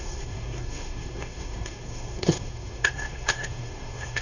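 Small clicks and taps from a camera zoom lens being handled and its parts fitted back on, a few scattered clicks with the clearest about two and a half seconds in, over a low steady hum.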